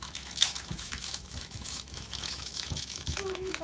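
Foil wrapper of a jumbo pack of Prestige football cards crinkling and crackling as it is handled and torn open, with one sharper crackle about half a second in.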